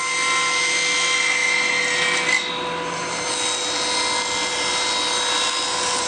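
Table saw running with a steady whine while thin plywood is fed through the blade with a push stick. The sound of the cut changes about two and a half seconds in.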